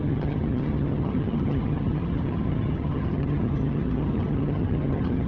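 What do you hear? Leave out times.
R188 subway train pulling into an elevated station over steel track. It runs with a steady rumble, and the clicks of wheels over rail joints come more often as it nears.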